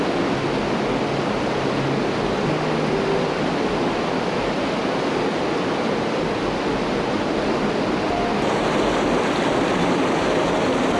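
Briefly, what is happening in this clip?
River water rushing steadily, a loud even noise.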